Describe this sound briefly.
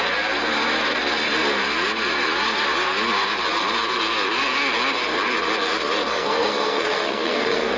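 Several motocross motorcycle engines revving up and down, overlapping, as the bikes are worked through deep mud, under heavy hiss from the old film soundtrack.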